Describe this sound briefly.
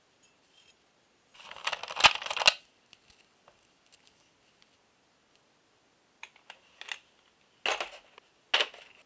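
Small metal parts of a model engine kit handled from a plastic parts tray.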